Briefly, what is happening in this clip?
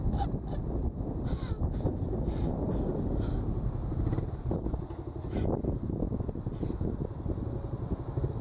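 Motorcycle engine running while under way, mixed with a dense low rumble and flutter of wind on the microphone.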